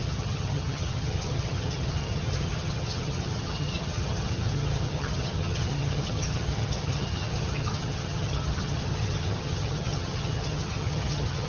Sound effects > Natural elements and explosions
Rain & Lightning
Rain recorded from a porch with occasional lightning and thunder.